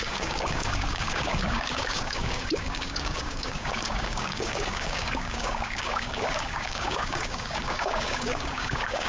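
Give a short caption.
River water running, with many short splashes and clicks scattered through it, while a hooked rainbow trout is played on a fly rod rigged as a casting rod.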